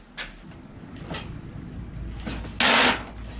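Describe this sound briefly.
Metal bicycle parts and tools being handled at a repair stand: scattered clicks and knocks.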